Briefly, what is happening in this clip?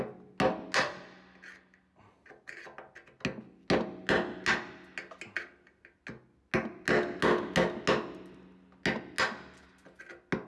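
Hammer blows on a screwdriver chiselling old body filler off a Honda CBR 919RR's dented steel fuel tank.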